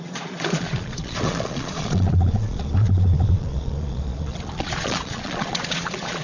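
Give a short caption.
Crickets chirping steadily.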